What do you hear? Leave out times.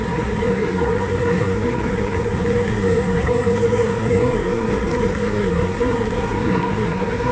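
Cabin noise of a Boeing 787-8 airliner taxiing with its Rolls-Royce Trent 1000 engines at idle: a steady low rumble under a steady whine that holds one pitch, with a fainter higher tone above it.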